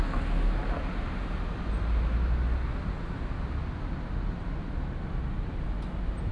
竹北水圳森林公園, Zhubei City - Traffic and birds sound
in the Park entrance, sound of the birds, Running sound, Traffic sound